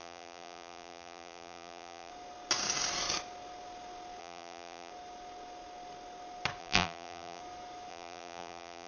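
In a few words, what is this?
arc welder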